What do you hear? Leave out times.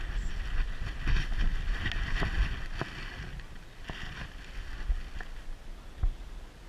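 Rumbling, rubbing handling noise from a GoPro strapped to a dog's back as she moves, with scattered clicks and a steady hiss over it.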